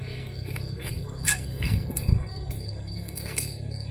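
Crickets chirping in a steady, even pulse, over a low hum, with a few sharp clicks; the loudest click comes about one and a half seconds in.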